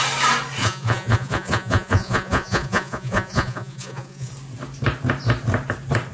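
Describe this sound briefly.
Kitchen knife slicing a red onion on a plastic cutting board.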